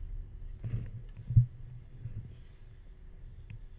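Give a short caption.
Riding a 1993 Poma four-seat chairlift: a continuous low rumble with wind on the microphone, and a few sharp knocks along the way.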